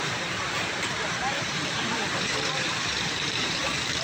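Steady urban street ambience: traffic noise with background chatter of many voices.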